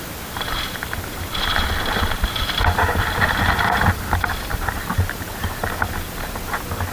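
Bicycle rolling over a road of perforated concrete paving slabs: a low rumble with scattered sharp clicks and rattles as the bike jolts over the slabs.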